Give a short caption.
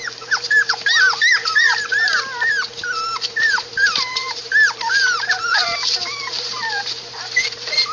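A litter of 20-day-old Australian Shepherd puppies whining and squeaking in short, high-pitched, overlapping calls.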